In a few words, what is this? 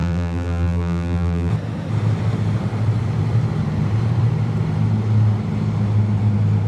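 boat engine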